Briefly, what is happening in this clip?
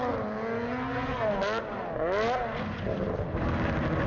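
Ski-Doo MXZ 440 race snowmobile's two-stroke twin engine revving up and down as the throttle is worked over the jumps.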